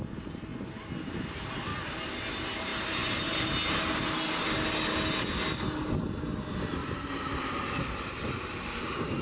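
Turbofan engines of an Airbus A320neo airliner on short final, passing close as it flares over the runway: a steady jet noise with a thin high whine, growing louder about three and a half seconds in.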